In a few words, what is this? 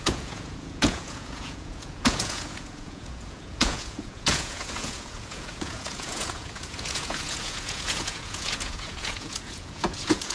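machete chopping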